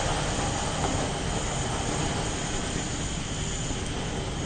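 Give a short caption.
A poori of wheat dough deep-frying in hot oil in a kadai: the oil sizzles steadily around it, with a few small crackles.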